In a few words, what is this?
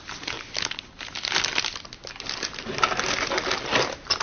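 plastic bag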